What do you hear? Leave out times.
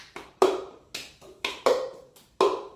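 Cup-rhythm game performed on a stone countertop.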